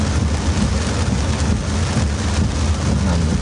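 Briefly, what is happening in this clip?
Heavy rain drumming on a car's roof and windshield, heard from inside the cabin, with tyre and engine noise from driving on a flooded road underneath. It is loud and steady throughout.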